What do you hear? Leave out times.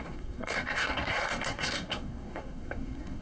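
Plastic clicks and a sliding scrape as a small plastic Portable Painter travel palette case is handled and fitted back together.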